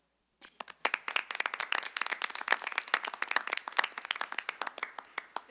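A small group of people clapping, starting about half a second in and dying away near the end.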